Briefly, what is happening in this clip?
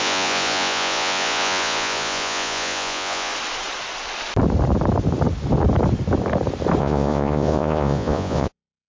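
Lake waves breaking and washing on a sand shore, the surf swelling and fading in surges, with wind.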